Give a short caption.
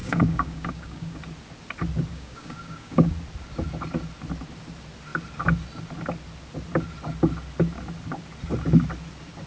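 Irregular knocks and clicks of fishing gear on a plastic sit-on-top kayak, with water moving against the hull, while a fish is reeled in on a conventional rod and reel.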